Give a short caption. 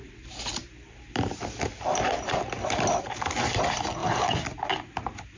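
Paper money and envelopes being handled: banknotes pulled out, flipped and counted.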